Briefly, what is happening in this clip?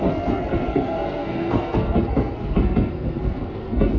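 Kintetsu limited express electric train pulling away, its last cars rolling past with wheels clattering over the rail joints and a motor whine.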